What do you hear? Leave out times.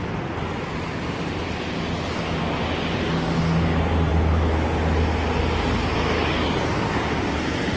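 Jet engine roar of a Boeing 777-300ER's GE90 engines on approach, a steady rumble that slowly swells louder, mixed with road traffic.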